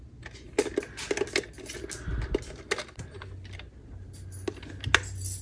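Scattered clicks and light taps of a metal twin-bell alarm clock being handled and turned over in the hands, with a brief falling squeak near the end.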